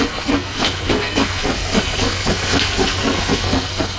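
Steam locomotive working under way: rapid, even exhaust chuffs over a hiss of steam and a steady low rumble.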